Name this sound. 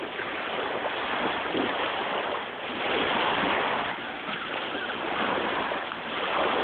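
waves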